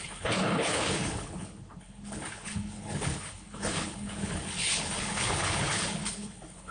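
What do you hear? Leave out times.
Tracked excavator's diesel engine running while it tears into a wooden house, with repeated bursts of wood cracking and debris crashing down.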